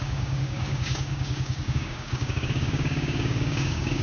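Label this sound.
motor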